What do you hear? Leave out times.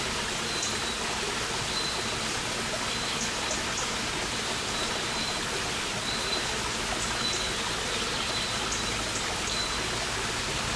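Small forest brook trickling and running steadily over stones.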